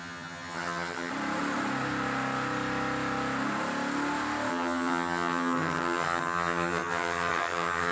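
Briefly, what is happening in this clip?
408 Ford Cleveland V8 with a hydraulic roller cam on an engine dyno.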